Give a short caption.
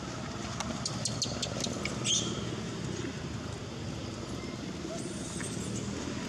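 Steady low outdoor rumble.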